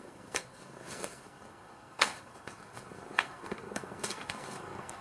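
A tarot deck shuffled by hand: soft rustling of the cards with a few light clicks, the sharpest about two seconds in.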